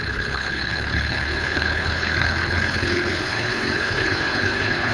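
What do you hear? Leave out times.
Racing kart's engine heard from onboard at full race pace.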